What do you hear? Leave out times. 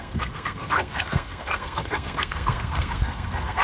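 A Dogo Argentino and a beagle panting with open mouths as they play-wrestle, with short scuffling and rustling sounds and a couple of low thumps.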